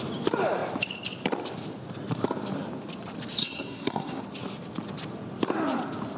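Tennis rally on an indoor hard court: racket strokes and ball bounces about a second apart, with short high shoe squeaks on the court surface.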